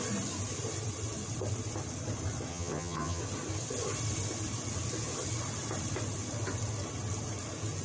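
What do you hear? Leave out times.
Wet spice paste sizzling steadily in a pot as a wooden spoon stirs it while it fries down.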